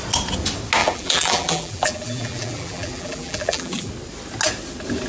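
Scattered light metallic clicks and taps from a compression tester's gauge and hose adapter being handled and moved between spark plug holes in an engine's valve cover. A quick cluster of clicks in the first two seconds, then one sharper click near the end.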